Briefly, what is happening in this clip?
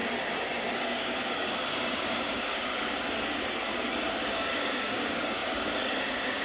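Vax Mach Air corded upright multi-cyclone vacuum cleaner running steadily on carpet: an even rush of air with a faint steady high whine.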